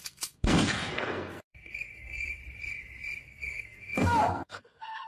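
Cricket chirping: a steady high trill pulsing about twice a second, between two loud rushes of noise, one about half a second in and one near the end.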